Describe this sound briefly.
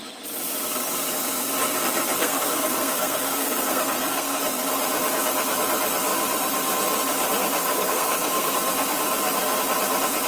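Vertical milling machine with an end mill cutting a metal workpiece held in a vise.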